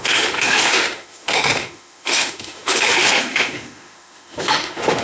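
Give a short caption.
Small metal tools and parts clattering and clinking as they are handled and rummaged through, in irregular bursts with short pauses between them.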